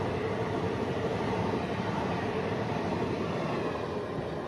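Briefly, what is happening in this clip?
An Indian Railways express train passing at full speed.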